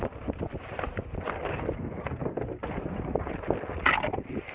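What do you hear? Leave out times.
Wind rushing over the camera microphone during an off-road ride on a Veteran Sherman Max electric unicycle, with scattered knocks and rattles as the wheel and camera rig jolt over the rough dirt trail.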